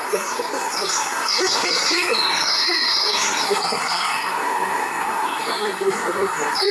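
Small birds singing and chirping in high, short phrases, with a quick rattling trill about one and a half seconds in, over a steady outdoor background hiss.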